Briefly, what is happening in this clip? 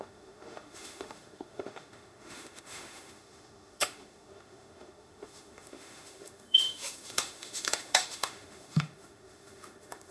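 Close crunching and chewing of a clay pot as pieces are bitten off.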